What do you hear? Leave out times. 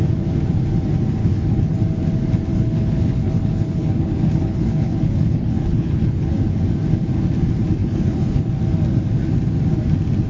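Boeing 777-200LR's GE90 turbofan engines running at high power during the climb just after takeoff, heard inside the cabin as a loud, steady low roar.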